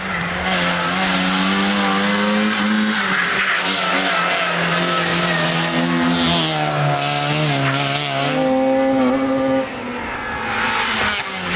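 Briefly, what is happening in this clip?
Opel Astra GSi rally car engine revving hard, its pitch climbing in each gear and dropping at every gear change, over several runs past the camera.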